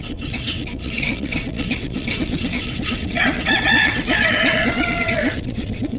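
A rooster crowing once, about three seconds in, a call lasting around two seconds. Under it runs a steady, low, fast pulsing sound.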